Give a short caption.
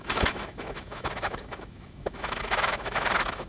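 Cloth rag rubbing and wiping over a leather jacket, soft scuffing in stretches, with a few sharp knocks scattered through.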